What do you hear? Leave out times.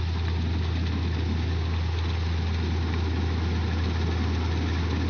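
M132 combine harvester running steadily while cutting wheat, its engine and threshing machinery going together, with the clatter of a loose feeder house chain.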